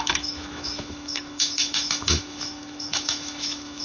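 Pheasant eggshell being tapped and cracked open against the edge of a steel ruler: a run of sharp clicks and cracks, most of them bunched together about one and a half to two and a half seconds in, and again around three seconds.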